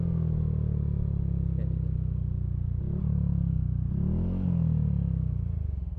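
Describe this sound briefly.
Honda Vario 150 scooter engine, a single cylinder bored up to 160 cc, running under way.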